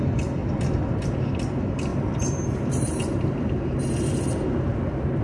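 Steady road and engine drone of a car driving on a highway, with a row of light ticks and two short hisses about two and a half and four seconds in.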